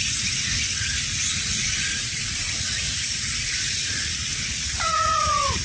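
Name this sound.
cat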